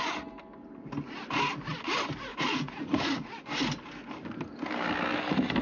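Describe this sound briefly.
Irregular scraping and rubbing strokes.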